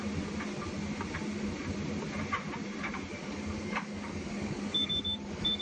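Forestry harvester at work: its engine and hydraulics running steadily while the head saws and feeds a log, with scattered knocks and cracks from the head on the wood. Two short runs of high beeps sound about five seconds in.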